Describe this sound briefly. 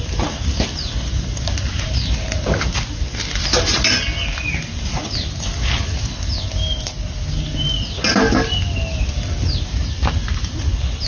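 Pig's head sizzling on a wire grill over charcoal, with a few sharp clicks of metal tongs against the grill rack.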